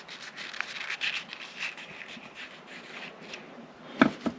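Soft rubbing and scraping of hands handling leathery ball python eggs in a plastic tub during egg cutting, with two quick knocks a little after four seconds in.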